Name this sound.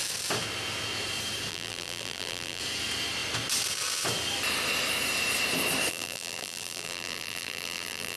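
hammer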